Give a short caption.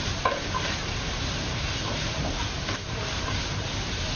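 Diced onion, celery, carrot and leek sizzling gently in oil in a non-stick pot, sweating down over medium heat, stirred with a plastic spoon, with a few soft clicks of the spoon.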